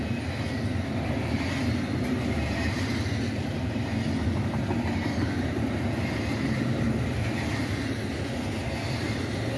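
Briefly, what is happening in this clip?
Double-stack intermodal freight train passing at close range, its loaded container well cars' steel wheels rumbling steadily on the rails without letting up.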